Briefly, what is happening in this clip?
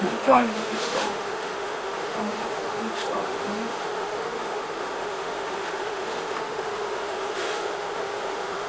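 Honeybees buzzing around a hive.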